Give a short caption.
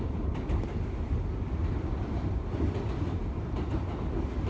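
Bombardier R62A subway car heard from inside while running on the rails: a steady, loud rumble of wheels and motors with scattered clicks over the rail joints.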